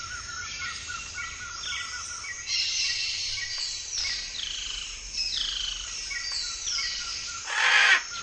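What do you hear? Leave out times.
Tropical forest birds calling and chirping over a steady high insect whine.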